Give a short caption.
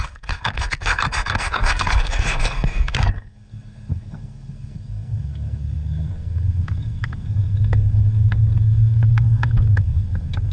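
Vehicle driving slowly on a rough dirt road.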